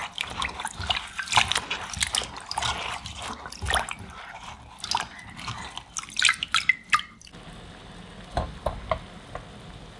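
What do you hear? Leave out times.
Hands swish and rub broccoli florets in a glass bowl of water, with dense splashing and dripping.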